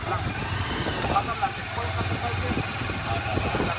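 Small motorcycle engine of a passenger tricycle running steadily at low speed, heard from inside the tricycle, with people talking over it.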